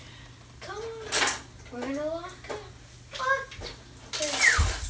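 Children's voices, faint and indistinct, in short snatches as they play on the floor. About four and a half seconds in there is a brief louder rustle with a low thump.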